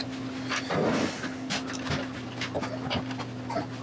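Light clicks and taps of small steel nuts being handled and started onto screws in a wooden assembly, with a soft rustle of hands about a second in and a faint steady hum underneath.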